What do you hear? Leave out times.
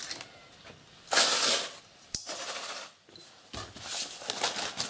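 Brown kraft paper crinkling and rustling as hands wrap and tie a paper-cased firework shell with string, with irregular small clicks and knocks of handling on the bench.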